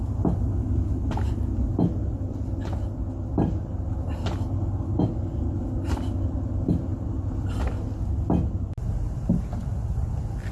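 Feet landing from sumo squat jumps while holding a kettlebell, a sharp thud about every one and a half seconds, seven in all, the last one weaker, over a steady low rumble.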